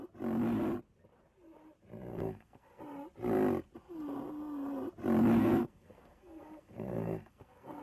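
Rhinoceros calling again and again: loud, harsh calls every one to two seconds, with softer, drawn-out whining calls between them.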